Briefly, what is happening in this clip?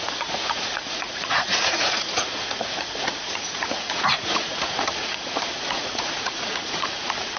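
Close-up wet chewing and lip-smacking of someone eating cooked chicken.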